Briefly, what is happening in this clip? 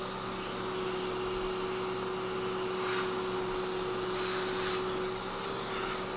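Shop vacuum running steadily with a constant whine, its hose sucking up cast iron chips, with a few brief rattles as chips are drawn in.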